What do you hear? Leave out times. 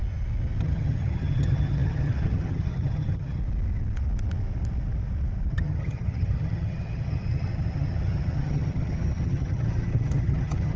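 Brammo Empulse electric motorcycle accelerating up through its gearbox.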